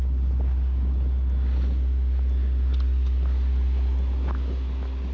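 Wind buffeting the microphone: a loud, steady low rumble, with faint sounds of people on the path in the background.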